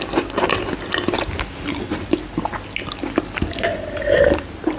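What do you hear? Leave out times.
Close-miked crunching, biting and chewing of crunchy food eaten by hand.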